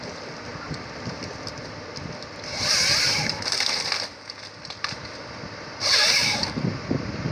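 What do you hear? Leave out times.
Tracked forestry harvester processing conifer stems.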